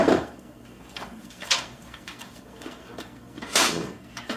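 Hard plastic knocks and clatter as a Magic Mill food dehydrator's base and its stacked clear plastic trays are handled and set down on a counter: a few separate sharp knocks, two close together at the start and another near the end.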